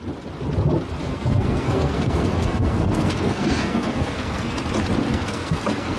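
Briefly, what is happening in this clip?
Thunderstorm wind and heavy rain.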